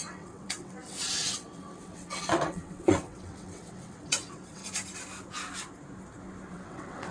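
A crepe spatula scraping and tapping against a hot crepe griddle as a cooked crepe is loosened and lifted: a series of short scrapes and clinks about a second apart, with a longer scrape about a second in.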